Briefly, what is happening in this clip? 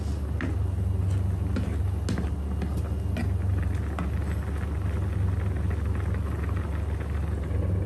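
Wooden spatula stirring pork ribs in a simmering sauce in a nonstick frying pan.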